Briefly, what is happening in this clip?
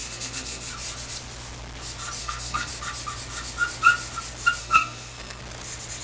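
Charcoal pencil scratching across drawing paper in quick, repeated hair strokes, a dry hiss that comes and goes with each run of strokes.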